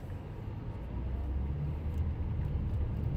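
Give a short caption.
Car noise heard from inside the cabin.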